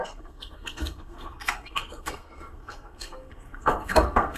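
Two people eating rice and curry by hand from steel plates: a run of small clicks and taps as fingers mix and scoop rice against the metal, with wet chewing and mouth noises. A louder, denser patch of clicks comes about four seconds in.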